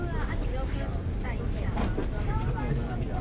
Sanmin, Kaohsiung - inside the Trains